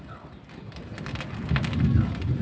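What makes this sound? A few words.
dove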